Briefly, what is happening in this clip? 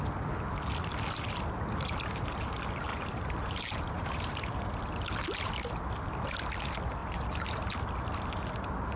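Small river waves lapping and splashing against the shore in irregular slaps, a few of them louder.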